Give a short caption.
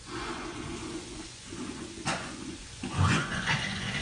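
Bathroom sink tap running water steadily into the basin while someone leans over it spitting out toothpaste.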